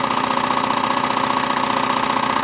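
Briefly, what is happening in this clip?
Wilesco D20 toy live steam engine running steadily at speed under load, driving a dynamo.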